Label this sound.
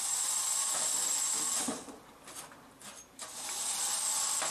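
robot motors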